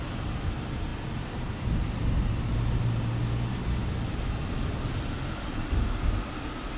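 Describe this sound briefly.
Cabin noise of a passenger van on the move, heard from inside: a steady low engine and road rumble.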